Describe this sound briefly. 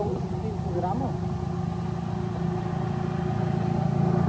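A motor vehicle running on the road.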